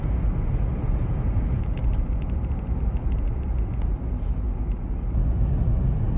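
Car driving at road speed: a steady low rumble of engine and tyres, with a few faint clicks about one and a half to two and a half seconds in.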